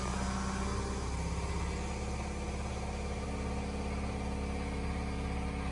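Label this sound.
car engine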